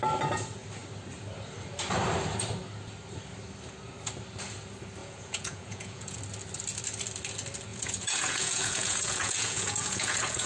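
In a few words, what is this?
frying egg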